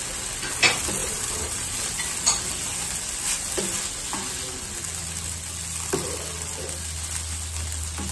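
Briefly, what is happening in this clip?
Rice frying in a nonstick pan with a steady sizzle.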